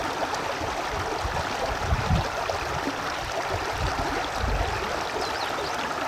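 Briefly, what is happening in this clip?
A shallow river flowing steadily over stones and around logs, a continuous burbling rush of water through small riffles.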